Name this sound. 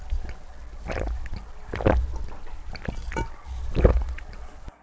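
rooster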